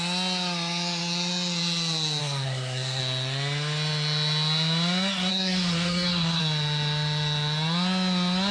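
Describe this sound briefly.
Two-stroke chainsaw running at full throttle and cutting into a tree trunk, its pitch sagging and recovering as the chain bites.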